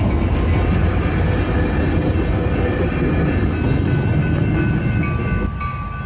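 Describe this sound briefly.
Railroad crossing bell ringing with repeated strikes while two Trinity Railway Express commuter trains pass through the crossing.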